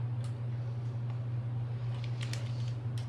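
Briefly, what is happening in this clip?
A steady low hum throughout, with a few faint ticks and scratches of a pen writing on paper.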